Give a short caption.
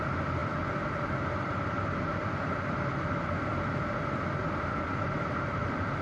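Steady cabin noise of a jet airliner in cruise: a constant rush of air and engine hum with two held tones, one low and one higher.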